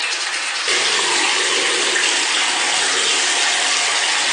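Water running steadily, a step louder about a second in.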